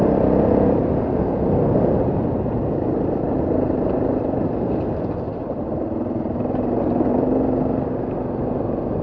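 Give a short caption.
Trail motorcycle's engine running as it is ridden along a stone track, the revs rising and falling with the throttle.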